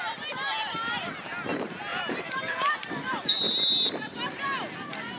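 Many overlapping voices of players and spectators calling out across an outdoor soccer field, none of it clear speech, with a brief high steady tone a little past halfway.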